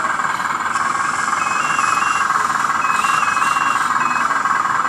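The small electric oil pump of a 1/14-scale RC hydraulic excavator runs with a steady whirr. Faint stepped whines come from the valve servos twice, as the boom and arm are moved.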